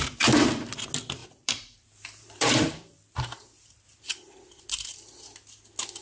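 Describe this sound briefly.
Small hacksaw cutting through a clear plastic shower-door bottom seal with rapid back-and-forth strokes.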